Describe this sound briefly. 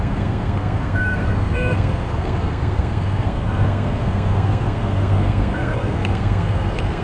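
A steady low engine rumble, with a few short, high beeps now and then.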